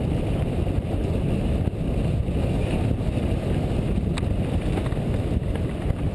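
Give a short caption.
Steady rumble of wind buffeting the microphone together with mountain bike tyres rolling fast over loose gravel and rock, with small rattles and knocks from the bike on the rough trail.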